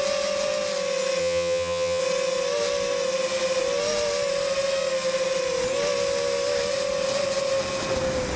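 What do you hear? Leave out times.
Sunnysky 2300kv brushless motors on a 3S battery spinning 5x3x3 three-blade props, heard from the drone's onboard camera: a steady buzzing whine whose pitch wavers up and down with throttle.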